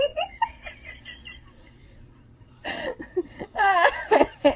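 A person laughing in quick bursts, dying down about one and a half seconds in, then laughing again louder from about three seconds in.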